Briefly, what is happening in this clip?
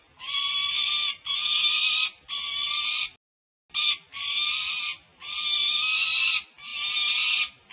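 Peregrine falcon chick's food-begging wail.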